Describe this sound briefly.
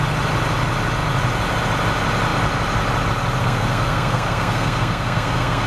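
International DT466 inline-six diesel engine idling steadily at about 700 rpm, heard from inside the truck's cab.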